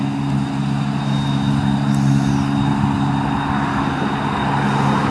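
Deutz-Fahr 5690 HTS combine harvester and the John Deere 6215R tractor beside it running steadily while harvesting spring barley, a constant engine hum. A rushing noise builds over the last couple of seconds as the combine's unloading auger starts pouring grain into the trailer.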